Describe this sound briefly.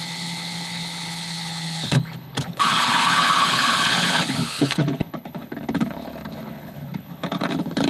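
DeWalt 18V cordless drill with a 4-inch hole saw cutting a hole in a plastic airbox.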